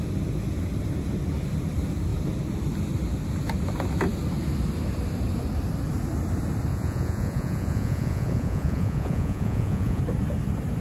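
Steady rush of fast river water running through rapids, with wind noise on the microphone; a couple of faint taps about three and a half seconds in.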